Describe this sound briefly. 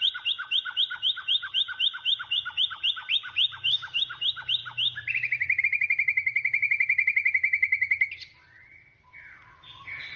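White-rumped shama with piebald 'blorok' plumage singing: loud fluting whistles and chirps.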